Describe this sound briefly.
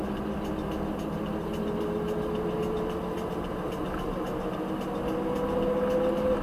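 Car engine and road noise heard from inside the cabin while driving in town, a steady low hum.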